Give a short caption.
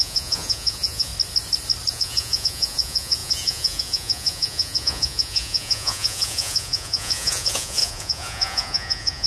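Insects trilling steadily at a high pitch.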